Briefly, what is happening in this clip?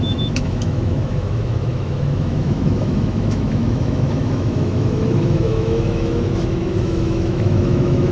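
Fendt 720 tractor's six-cylinder diesel running steadily under ploughing load, heard inside the cab.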